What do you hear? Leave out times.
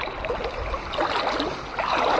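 A hooked brown trout thrashing and splashing at the surface of shallow creek water as it is played in, over the steady rush of the creek.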